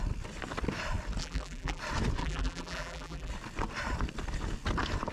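Commencal mountain bike rolling fast down rocky, loose-stone trail: tyres crunching and knocking over stones, with the bike rattling in irregular clatters over a steady low rumble.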